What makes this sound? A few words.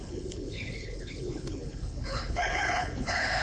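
rooster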